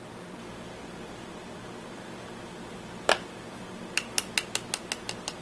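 A 20-gauge shotshell hull holding two lead balls and granular buffer being shaken to settle the buffer around the balls. There is one click about three seconds in, then a run of quick light clicks, about six a second, over a faint steady room hum.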